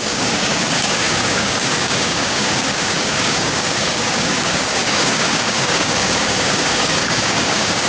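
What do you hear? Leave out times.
Steady, even outdoor rush by the river.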